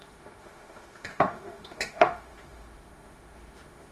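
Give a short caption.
Table eating sounds: a soft sip of soup from a ceramic bowl.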